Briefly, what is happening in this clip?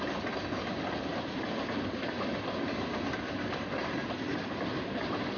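Freight train tank cars rolling past: a steady rumble of steel wheels on rail, with many small clicks of the wheels.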